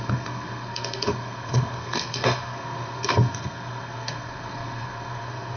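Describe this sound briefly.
Irregular clicks of a computer mouse and keyboard, some single and some in quick little runs, a few of them louder, over a faint steady hum.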